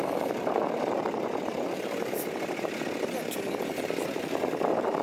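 Cummins turbo diesel engine of a Dodge Ram 3500 dually pickup idling steadily.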